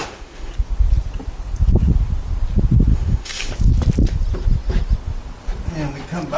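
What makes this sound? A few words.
garden hose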